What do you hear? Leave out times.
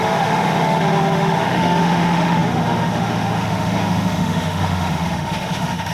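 Pickup truck engine running in gear with the rear wheels spinning off the ground.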